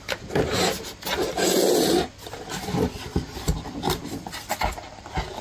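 Small cardboard box being handled and opened: cardboard rubbing and scraping, with one longer, louder scrape about two seconds in and scattered light knocks of the box.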